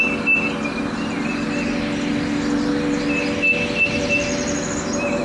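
Ambient nature-sounds soundtrack: a steady sustained drone with two brief clusters of bird chirps, one just after the start and one about four seconds in, and high pulsing insect-like trills.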